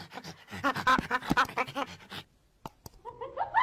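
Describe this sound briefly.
Chimpanzee calling.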